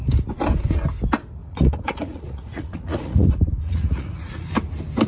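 Adjustable wrench turning the lower hood-strut mounting bolt loose, with scattered sharp metal clicks and knocks of the wrench shifting and re-seating on the bolt.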